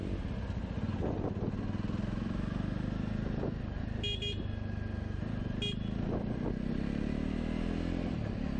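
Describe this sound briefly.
Jawa motorcycle's 293 cc single-cylinder engine and exhaust running under way in traffic, its bassy note rising and falling in pitch as the bike accelerates through the gears and eases off.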